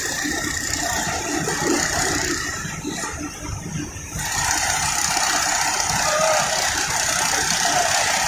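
Diesel engine of a mobile crane running, with heavy rattling and knocking. About four and a half seconds in, a louder steady hiss joins it.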